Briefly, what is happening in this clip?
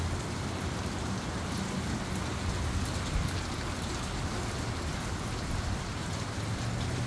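Steady rain falling, an even hiss of drops with a low, uneven rumble of gusty wind underneath.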